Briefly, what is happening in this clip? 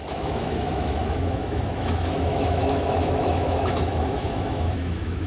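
Steady roar of a high-flame wok burner under a wok of sizzling stir-fry, with a metal ladle clinking against the wok a few times as the food is tossed.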